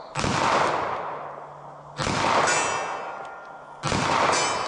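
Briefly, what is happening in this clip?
Nine shots from a Smith & Wesson M&P Shield EZ pistol firing .380 ACP Speer Gold Dot rounds.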